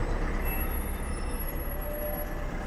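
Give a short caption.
City street traffic noise, with a double-decker bus running just ahead.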